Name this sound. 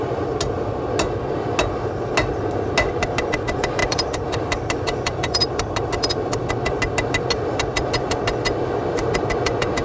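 forging hammer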